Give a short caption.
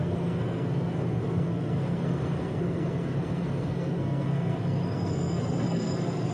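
Inside a subway car: the train's steady running hum as it comes into a station.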